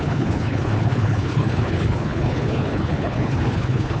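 Busy street traffic, with the steady running of motor scooter engines riding past.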